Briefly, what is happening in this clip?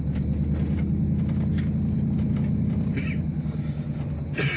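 Pickup truck engine and tyres droning steadily, heard from inside the cab while driving on a dirt road.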